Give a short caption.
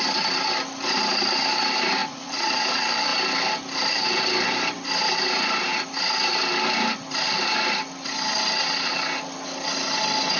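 Wood lathe turning a wooden workpiece while a hand-held turning tool cuts it, a continuous rough scraping of the cut over a steady hum.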